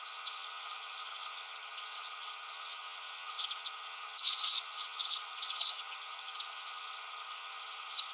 Just after the sunset. The sky is still red, the winter is here or there, I stand with VLF receiver and listen to sferics, tweeks...